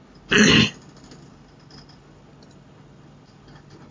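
A man clears his throat once, briefly, about half a second in, followed by a few faint computer-keyboard clicks.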